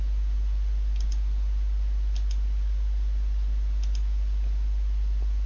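Computer mouse button clicked three times, each a quick press-and-release pair of clicks, over a steady low hum.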